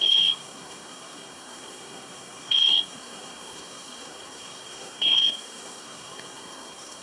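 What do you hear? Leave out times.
Radio control transmitter beeping in bind mode.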